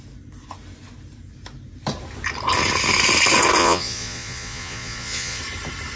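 Cecotec bean-to-cup coffee machine starting a drink: about two seconds in it begins to gurgle and hiss, loudly for about a second, then settles into a steady hiss of steam and water.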